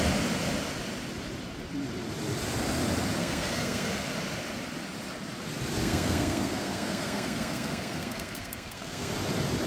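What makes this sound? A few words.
waves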